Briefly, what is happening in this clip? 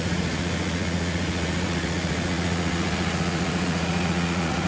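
Large vertical band sawmill running and ripping through a thick, dry tamarind log: a steady loud drone of the motor and blade with the hiss of the cut.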